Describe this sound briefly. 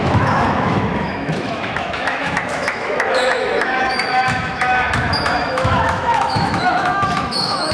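Basketball game sound in a gym: a ball dribbled on the hardwood floor, with players and spectators calling and shouting throughout.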